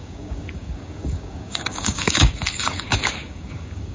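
Clear plastic bags of model-kit parts crinkling as they are handled, a quick run of crackles starting just under two seconds in and lasting about a second and a half.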